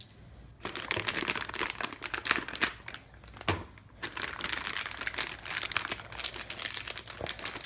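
Clear plastic bag crinkling as it is handled and pulled open, starting about a second in, with a sharp click a little before halfway.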